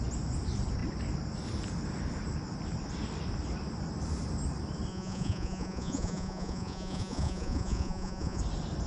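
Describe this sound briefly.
Steady outdoor insect chorus.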